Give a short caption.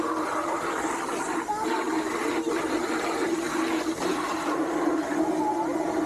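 Water from a garden hose spray nozzle jetting into a plastic bokashi bucket to rinse it out: a steady, loud rush of spraying and splashing water.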